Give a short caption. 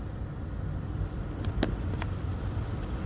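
Steady low rumble of a Mercedes-Benz car driving, heard from inside the cabin: engine and tyre road noise.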